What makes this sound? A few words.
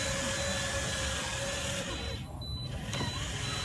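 RC truck motor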